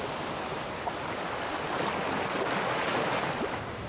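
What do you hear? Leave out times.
Sea waves washing onto a beach.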